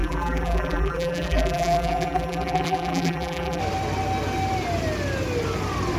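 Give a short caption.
Fire engine siren wailing.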